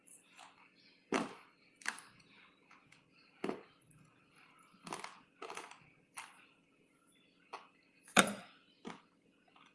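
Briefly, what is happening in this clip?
Slate pencil crunched and chewed between the teeth.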